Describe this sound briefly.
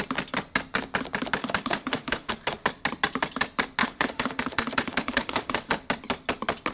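Wire egg whisk beating soapy water in a tray.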